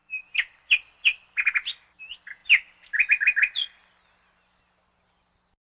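Bird chirping: a quick run of short, high chirps, some rising at the end, lasting about three and a half seconds and then stopping.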